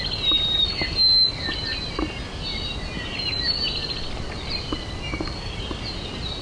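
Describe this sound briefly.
A chorus of forest birds: many short chirps and whistles overlapping without a break.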